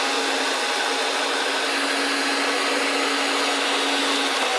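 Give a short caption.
Stand mixer with a wire whisk running steadily, whipping a butter and condensed-milk cream with gelatin added.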